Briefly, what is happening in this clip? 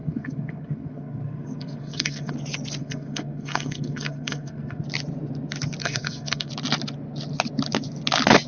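Clear plastic card sleeve and rigid plastic card holder handled between fingers: scattered small clicks, crinkles and scrapes.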